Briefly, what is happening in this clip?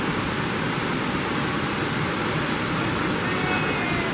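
Ozarde waterfall's monsoon falls.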